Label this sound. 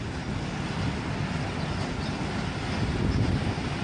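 port noise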